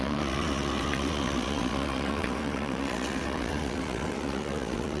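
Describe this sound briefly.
JCB backhoe loader's diesel engine running steadily as the machine pushes a pile of soil with its front bucket.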